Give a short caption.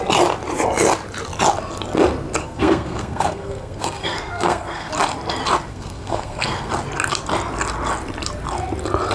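A person biting and chewing crisp batter-fried chicken wings: irregular crunches and wet chewing sounds throughout.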